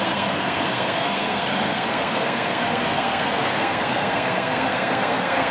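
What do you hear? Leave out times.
An E7/W7-series Hokuriku Shinkansen train pulling out of the station and gathering speed: a steady running rush of the cars gliding past.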